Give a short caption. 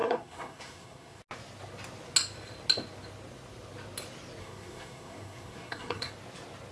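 A small metal spoon clinking against a glass spice jar and a stainless steel platter a few times as seasoning is added. Later, hands mixing and kneading minced meat with breadcrumbs on the steel platter: a run of soft squishing and scraping with small clicks of fingers on the metal.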